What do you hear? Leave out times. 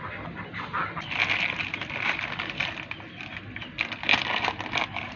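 Chickens clucking.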